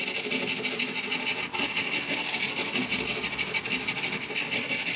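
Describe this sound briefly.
Round file rasping rapidly back and forth inside a hole in a plate held in a vise, enlarging the centre hole to fit the bench grinder shaft.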